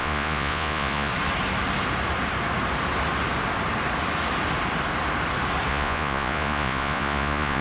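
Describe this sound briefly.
Steady distant traffic and industrial rumble, even in level, with no single event standing out.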